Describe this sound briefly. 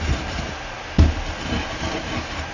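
A white pestle rubbing and grinding in circles through yellow powder on a glass slab.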